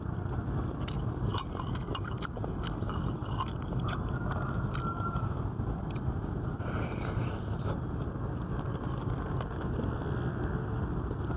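Close-miked chewing of crunchy deboned chicken feet, with many short crisp clicks of biting and mouth sounds, over a steady low rumble.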